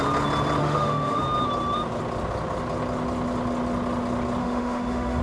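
Volvo A40 articulated haul truck's TD122 diesel engine running steadily. A steady high tone sounds over it and cuts off about two seconds in.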